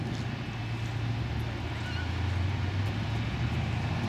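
Distant towboat's diesel engines giving a steady low drone, working hard as it pushes a heavy barge tow upstream. Near the end another engine note starts to rise in pitch.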